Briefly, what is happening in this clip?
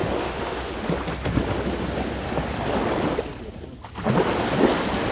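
Waves washing on the shore, with wind buffeting the microphone.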